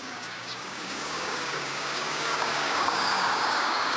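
A passing vehicle's rushing rumble, growing steadily louder and reaching its loudest near the end.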